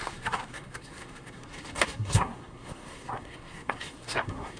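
Glossy comic book pages being turned by hand: a few faint, short paper rustles and brushes, scattered through the stretch, over a steady low hum.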